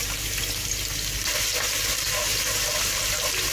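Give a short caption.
Chopped garlic sizzling in hot oil in a pan, a steady hiss with scattered small pops.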